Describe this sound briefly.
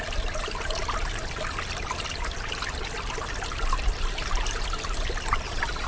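Babbling brook: stream water trickling steadily.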